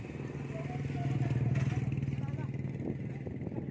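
A small engine running steadily at one pitch, growing louder about a second in and easing off again after its peak near the middle, as it passes close by.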